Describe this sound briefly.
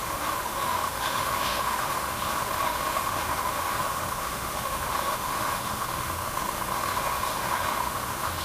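Aquarium water bubbling and trickling steadily, the sound of the tank's running filtration or aeration.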